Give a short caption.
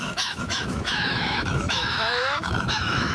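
Tasmanian devil growling and screeching in loud, rasping, near-continuous cries.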